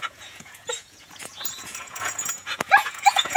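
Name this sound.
dog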